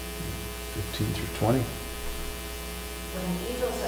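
Steady low electrical mains hum, with faint speech underneath it.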